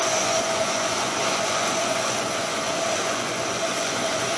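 Lockheed C-130 Hercules's four turboprop engines running as the aircraft taxis: a loud, steady rush with a steady high whine on top.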